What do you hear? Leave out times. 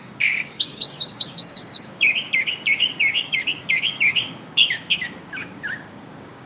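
Chalk-browed mockingbird singing.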